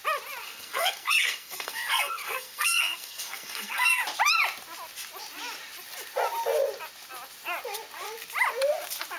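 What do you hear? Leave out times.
Newborn Doberman puppies whimpering and squealing, with many short high calls that rise and fall, coming one after another and overlapping.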